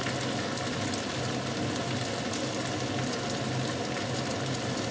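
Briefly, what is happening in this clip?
Chicken pieces sizzling in sauce in a pan on a gas stove, steady throughout, over a constant low hum and a few faint clicks.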